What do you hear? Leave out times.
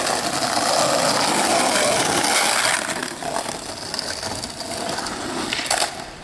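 Skateboard wheels rolling over rough street pavement, with a few sharp knocks of the board hitting the ground.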